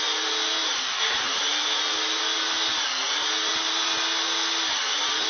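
Ninja blender motor running at full speed, chopping a thick mix of almond flour, almond butter, hydrated dates and coconut flakes. The motor's pitch dips and recovers a couple of times.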